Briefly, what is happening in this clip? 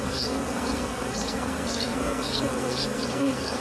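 Honey bees buzzing steadily in a low hum from an opened hive.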